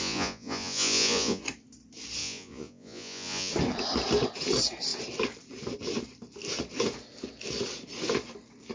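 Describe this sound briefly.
Someone rummaging through craft supplies: irregular rustling and crinkling of plastic packets, with a few light knocks.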